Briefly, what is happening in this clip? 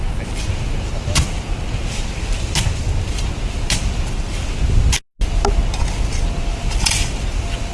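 Spade blade chopping into the soil along a bed edge next to a concrete sidewalk.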